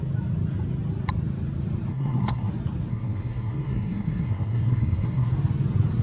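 Steady low rumble with a constant thin high-pitched whine, broken by three short clicks about half a second, one and two seconds in.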